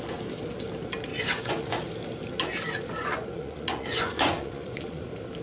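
Masala gravy frying in a pan, stirred with a spoon that knocks and scrapes against the pan a few times over a steady sizzle.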